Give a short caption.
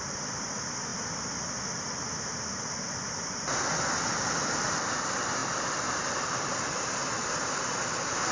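Steady rush of river waterfalls plunging over rock into a pool, full white water with no break.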